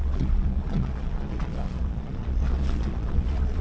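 Small sightseeing boat's engine running steadily at cruising speed, a low hum, with wind buffeting the microphone.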